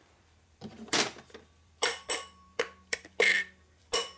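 Soft-faced mallet tapping the end frame of a Harley-Davidson 65A 12-volt generator onto its housing. It gives about eight sharp knocks, about two a second, starting about a second in, each with a short metallic ring. The end frame went on tight instead of falling into place.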